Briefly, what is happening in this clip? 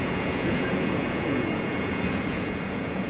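Freight train's container wagons rolling away on the rails, a steady wheel rumble with a few faint clicks that slowly fades.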